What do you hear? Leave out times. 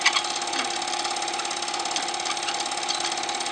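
8mm cine projector running.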